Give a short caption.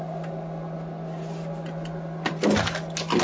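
Steady low hum.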